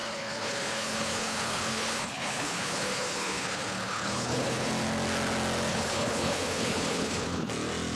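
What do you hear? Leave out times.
Supercharged engine of a burnout panel van held at high revs, its pitch rising and falling again and again, over the continuous noise and squeal of the rear tyres spinning in place.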